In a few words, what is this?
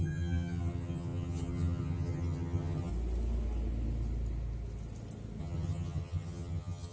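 rooster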